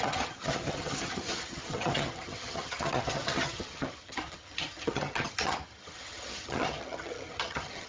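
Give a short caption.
Irregular clicks, knocks and rustling from handling: a power cord being untangled and pulled across cardboard boxes. The vacuum's motor is not running.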